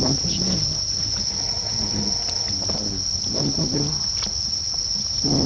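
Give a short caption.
Steady, high-pitched insect chorus droning without a break.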